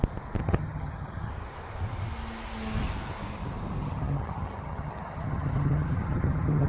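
Wind buffeting a small camera's microphone, heavier in the second half, with a faint high whine from an electric radio-controlled model plane flying overhead. A couple of sharp clicks come near the start.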